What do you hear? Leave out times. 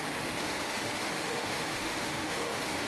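Steady rain falling on a wet paved street and roofs, an even hiss with no letup.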